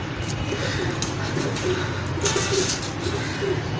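Domestic pigeons cooing faintly: several low, wavering coos.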